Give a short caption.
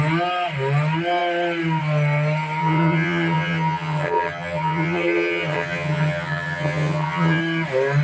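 Stihl two-stroke chainsaw running at full throttle while cutting into a large trembesi (rain tree) log. The engine pitch sags as the chain bites and recovers several times.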